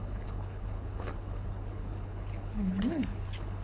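Mouth sounds of a person eating spicy instant noodles: slurping and chewing with small wet clicks, and a short rising-then-falling 'mm' hum about three seconds in.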